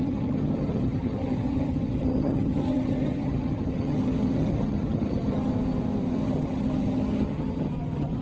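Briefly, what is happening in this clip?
Brushless motors and propellers of a scratch-built F330 quadcopter whining, heard from the onboard camera.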